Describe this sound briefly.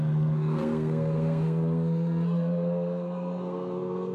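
Ferrari 360 GTC race car's 3.6-litre V8 running at low, steady revs.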